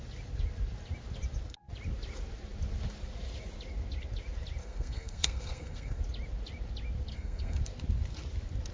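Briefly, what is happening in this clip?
Small birds chirping over and over in short falling notes above a steady low rumble.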